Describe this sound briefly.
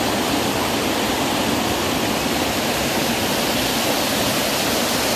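Muddy floodwater rushing past in a fast, churning torrent: a steady rush of water noise with no breaks.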